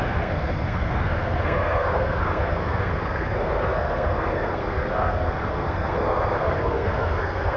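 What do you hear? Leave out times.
XCOR rocket engine of the Rocket Racer firing through takeoff and climb-out: a loud, steady, deep roar with hiss.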